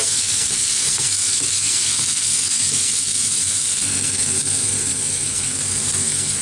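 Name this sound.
frying pan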